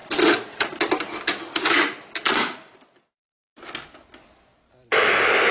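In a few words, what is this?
clacks and static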